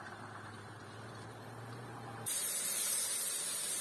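A steady low hum, then about two and a half seconds in a loud hiss of compressed air starts suddenly: a gravity-feed paint spray gun spraying.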